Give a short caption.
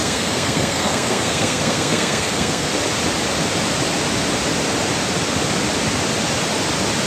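Lahar, a volcanic mudflow of water, ash and rock, rushing down a river channel: a steady rushing noise.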